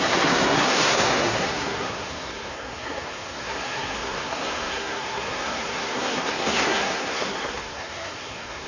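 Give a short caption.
Sea waves breaking and washing in over a rocky shore.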